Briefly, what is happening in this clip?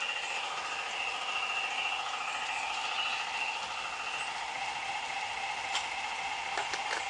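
Small diesel-engine sound module in an LGB garden-railway locomotive playing a steady, tinny idling chug through its small loudspeaker, with a fast even beat.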